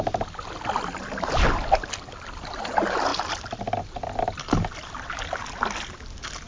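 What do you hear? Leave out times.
Kayak paddle strokes through lily pads: the blades dipping and splashing, with scattered knocks and two short runs of rapid ticking.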